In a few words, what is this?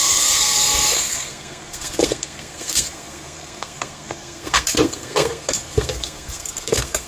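electric screwdriver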